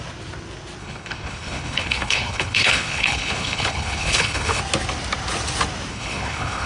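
Bamboo pole knocking and clattering against the hut's wooden posts as it is handled and fitted into place: a cluster of sharp clicks about one and a half to two and a half seconds in, then scattered lighter taps.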